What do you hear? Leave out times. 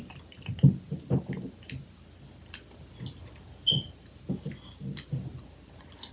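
A person chewing food close to the microphone.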